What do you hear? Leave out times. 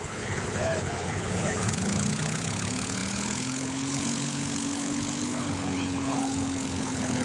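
ATV engine revving hard under throttle through a mud pit.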